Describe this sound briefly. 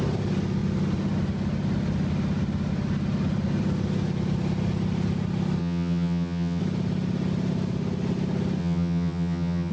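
Small plane's engine and propeller droning steadily, heard inside the cabin.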